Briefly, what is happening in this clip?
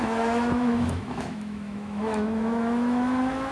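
A car engine accelerating hard, its pitch climbing and dropping back at a couple of gear changes, heard from inside a Lamborghini's cabin with another car running alongside.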